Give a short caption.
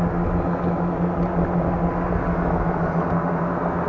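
Outboard motor of a small boat running steadily, a constant even hum with no change in pitch.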